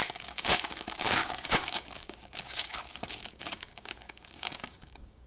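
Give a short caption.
Foil wrapper of a 2021 Donruss football card pack being torn open and crinkled by hand.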